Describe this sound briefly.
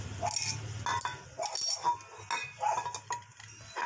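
A dog barking repeatedly in short, irregular barks, with a few sharp metallic clinks in between.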